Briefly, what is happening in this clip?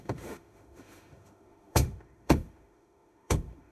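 Plastic clips of a car door panel's armrest trim snapping into place as the trim is pressed on by hand.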